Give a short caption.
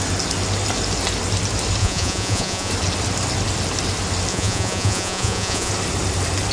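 Sliced onions and raw chicken mince frying in hot oil in a steel pan: a steady sizzle with faint crackles.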